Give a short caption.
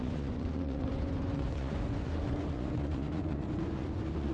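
Sport motorcycle engine running steadily at highway speed under heavy wind rush on the microphone.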